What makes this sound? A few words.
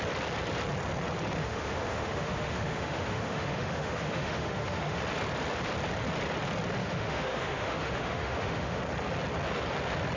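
vehicle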